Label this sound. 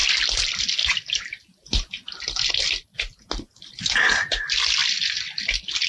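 bathwater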